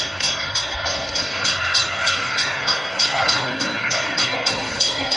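Railroad grade-crossing warning bell ringing rapidly and evenly, about three strikes a second, over the low steady hum of a Metra commuter train at the crossing.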